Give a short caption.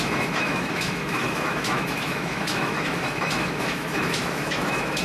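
Nineteenth-century silk winding and warping machinery running with a steady, dense mechanical clatter.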